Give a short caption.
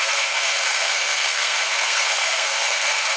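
The small gear-driven winch of an RC truck whirring and rasping as its string line is pulled off the drum by hand. Its gears are driven backwards: the winch takes its drive from the transmission, here in neutral with the winch engaged. There are a couple of short pulls.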